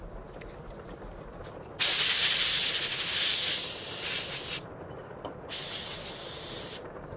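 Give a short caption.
Compressed-air blow gun blasting over a cast-metal gun frame to clear chips from a freshly tapped thread, in two hissing bursts.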